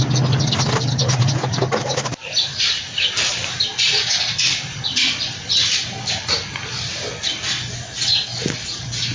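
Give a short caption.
Shoes being handled and set down on wooden shelves: scattered knocks and taps over a steady low hum.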